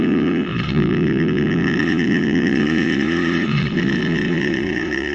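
Motorcycle engine accelerating through the gears: its note climbs steadily, then drops sharply at an upshift about half a second in and again about three and a half seconds in, climbing again after each shift.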